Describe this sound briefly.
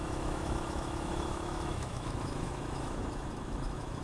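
Small step-through motorbike engine running steadily while being ridden, with wind rumbling on the microphone.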